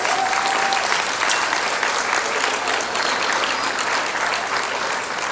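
Hot forge-welded wrought iron and steel quenched in a bucket of water, giving a steady sizzling crackle that starts suddenly and slowly fades. A brief thin whistle-like tone sounds in the first second.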